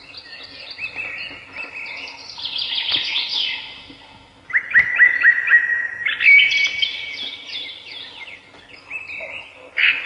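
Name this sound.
bird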